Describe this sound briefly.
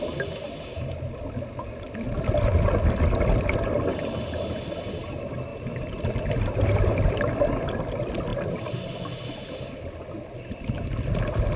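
Scuba diver breathing through a regulator underwater, heard through the submerged camera: a short hiss on each inhalation.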